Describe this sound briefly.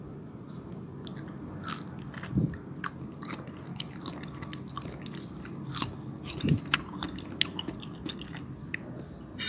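Crisp crunching bites and chewing of a slice of raw young mango.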